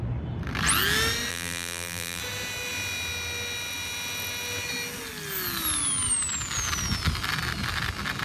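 Electric drill spinning up with a rising whine about half a second in and running at a steady pitch. It then drops in pitch and turns rougher and louder as the twist bit bores a hanging hole through the side of the bamboo tube.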